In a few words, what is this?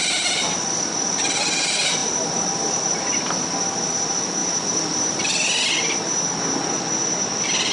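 animal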